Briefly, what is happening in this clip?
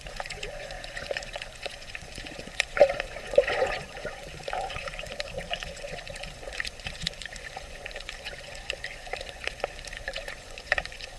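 Muffled water noise heard with the camera underwater: a steady swishing and trickling.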